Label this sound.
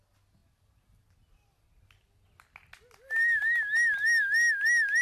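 human whistle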